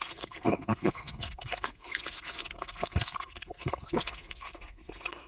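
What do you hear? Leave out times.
Close-up eating noises of a man wolfing down hot chicken wings: irregular lip smacking, sucking and chewing as he strips meat off the bones, with a couple of short grunts. Two sharp clicks.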